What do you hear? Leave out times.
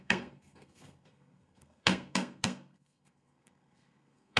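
A mallet tapping a ball bearing into the aluminium end cap of an exhaust fan motor.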